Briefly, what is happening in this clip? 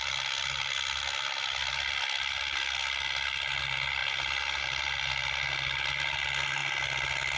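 Ford farm tractor's diesel engine running under load as it pulls a disc harrow through ploughed soil, steady in pitch and growing louder as the tractor comes closer.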